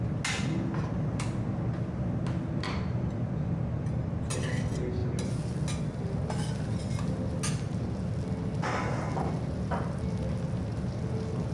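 Rice sizzling on a hot steel teppanyaki griddle, broken by sharp metal clicks and knocks of utensils and plates on the steel, the loudest about half a second in, over a steady low hum.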